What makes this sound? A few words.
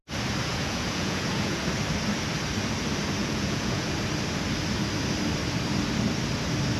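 water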